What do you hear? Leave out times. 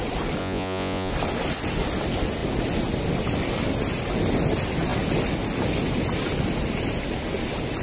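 Steady rush of flowing river water, with wind buffeting the microphone.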